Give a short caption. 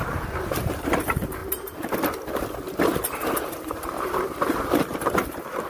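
Philodo two-wheel-drive fat-tire e-bike ridden over rough desert ground.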